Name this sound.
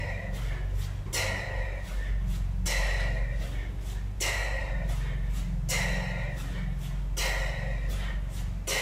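breathing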